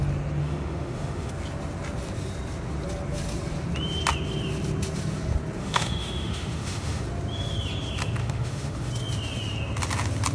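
A dry sand-cement block crumbled between the hands, with soft crackling and powder falling into a bucket over a steady low rumble. From about a third of the way in, a bird calls five times, a short falling chirp every second and a half or so.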